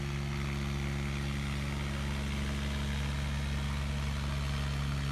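Diesel engines of two tractors, a red tractor and a green John Deere, running hard under load as they pull against each other in a tug-of-war, chained back to back. A loud, steady, deep drone that holds the same pitch throughout.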